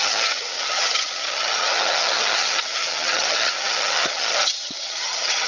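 Steady crowd noise in an ice hockey arena during play, with a few sharp knocks of sticks and puck.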